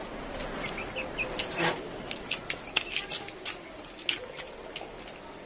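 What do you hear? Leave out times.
Young chickens pecking grain from a plastic feeder dish: faint, irregular sharp taps of beaks on grain and plastic, with a few short high chirps.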